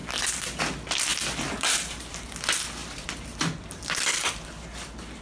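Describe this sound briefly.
Homemade slime squeezed and stretched by hand.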